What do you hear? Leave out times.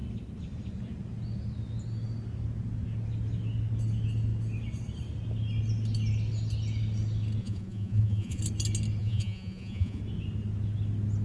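Birds chirping and singing over a steady low hum.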